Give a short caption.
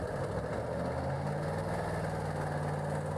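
Deutz F8L413 air-cooled V8 diesel of a Wagner ST3.5 underground scooptram loader running as the machine drives, its engine speed rising and falling with the throttle several times.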